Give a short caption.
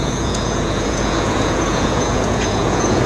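Crickets chirping steadily in the night air.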